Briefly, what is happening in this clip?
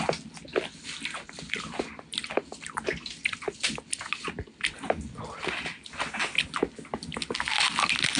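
Irregular close-up crunching and clicking.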